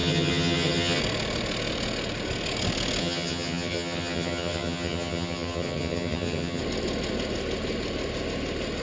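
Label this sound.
tractor engine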